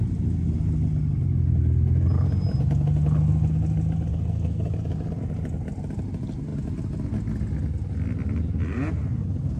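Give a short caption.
Nissan Skyline R32 GT-R's twin-turbo straight-six running as the car rolls slowly past at low revs.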